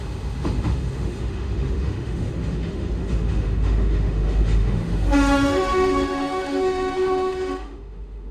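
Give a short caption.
Darjeeling Himalayan Railway toy train running with a low rumble and a few clacks.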